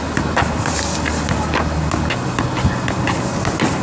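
A football being juggled on the feet: a run of sharp taps, about three or four a second, each one a touch of the ball on the shoe. A low steady hum runs underneath and stops about halfway through.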